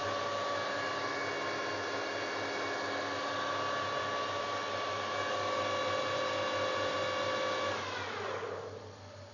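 Metal-turning lathe running with a steady whine from its motor and gearing, then switched off about seven and a half seconds in, its pitch falling as the spindle winds down.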